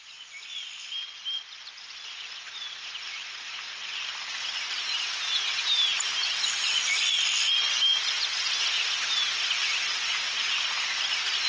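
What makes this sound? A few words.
insects and birds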